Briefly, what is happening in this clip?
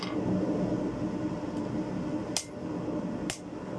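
Hammer blows on red-hot spring steel on an anvil, the anvil ringing with each strike. A quick run of light blows comes first.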